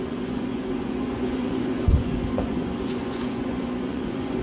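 Steady background hum, with one dull thump about two seconds in as a glass mug is set down on a plywood workbench, and a few faint ticks of handled tape a second later.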